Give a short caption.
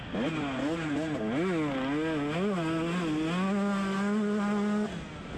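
Motocross bike engine heard on board, revving up and down hard as the throttle is worked around the track.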